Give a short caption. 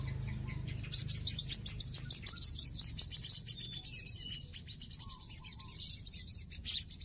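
Male olive-backed sunbird singing in bouts of fast, dense, very high-pitched trills, harsh and tightly packed, with short quieter gaps of chatter between bouts.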